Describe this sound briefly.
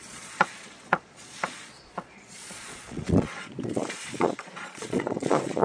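Uncooked rice rustling and rattling on a large metal tray, with scattered sharp clicks and taps of grains and tray.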